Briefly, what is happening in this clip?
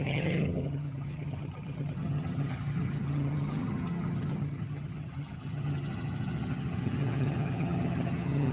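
Suzuki Jimny 4x4's engine revving up and down repeatedly as it crawls through thick brush, with a few brief sharp noises over it.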